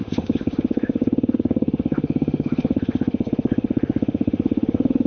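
Off-road motorcycle engine running at low, steady revs: a fast, even putter of firing pulses with no rise or fall.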